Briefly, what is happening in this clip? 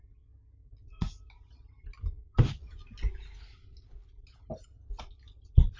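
Hands rubbing, tapping and shifting a large cardboard box on a table: scattered scrapes and dull knocks of cardboard.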